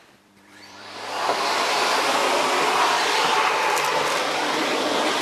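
Canister vacuum cleaner running, its steady rushing noise swelling up over the first two seconds or so and then holding level as the nozzle is pushed along the floor.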